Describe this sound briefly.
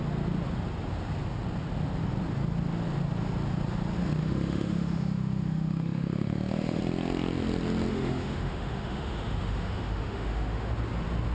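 Busy city street traffic: cars and motorbikes passing in slow waves. Late on, one vehicle engine accelerates.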